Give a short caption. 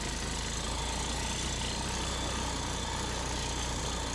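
A motor vehicle's engine running continuously, its pitch shifting a little now and then, with a thin steady whine above it.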